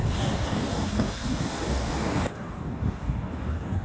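Wind buffeting a phone's microphone: an uneven low rumble under a steady hiss. The hiss thins out abruptly about two and a half seconds in.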